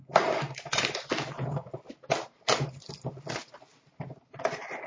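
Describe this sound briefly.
Hobby box and foil card packs being opened and ripped by hand: irregular bursts of crinkling and tearing wrapper.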